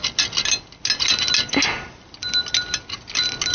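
Light clicks and rattles with short, high metallic chiming, the ringing becoming frequent in the second half.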